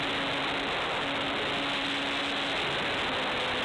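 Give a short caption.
Electric RC airplane's motor and propeller heard from a camera on the fuselage, buried under heavy wind rush on the microphone: a loud, steady rush with a faint motor hum that shifts in pitch as the throttle changes.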